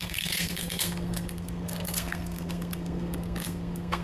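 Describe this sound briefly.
A crispy fried chicken finger being torn apart by hand close to the microphone.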